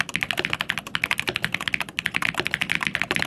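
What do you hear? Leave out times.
Fast typing on mechanical keyboards, played one after another, with dense rapid key clacks.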